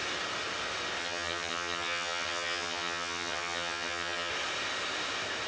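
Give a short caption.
Handheld hair dryer running steadily, a rush of blown air with a thin high whine from its motor.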